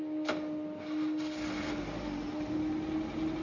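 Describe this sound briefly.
VW Vanagon engine running under load as the van is reversed up onto drive-on ramps.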